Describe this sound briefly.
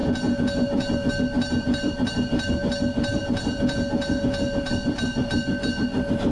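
Narrow-gauge steam locomotive 99 4011-5 working a train with a steady pulsing beat.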